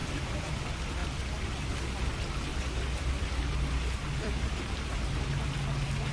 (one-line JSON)
{"title": "Zoo, garden, flamingos", "date": "2008-12-14 15:31:00", "description": "Even in the winter staying flamingos outside by the pool and singig together with ducks.", "latitude": "50.12", "longitude": "14.41", "altitude": "185", "timezone": "Europe/Prague"}